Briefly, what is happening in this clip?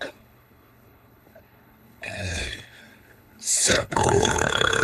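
A woman burping.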